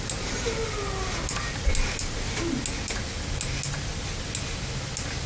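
Computer mouse clicking: a dozen or so short, sharp clicks at irregular intervals while navigating on screen.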